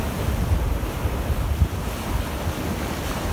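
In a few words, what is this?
ocean waves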